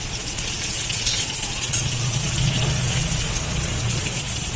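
Chicken pieces frying in hot oil in a kadai: a steady crackling sizzle with scattered small pops, and one sharp click about two seconds in.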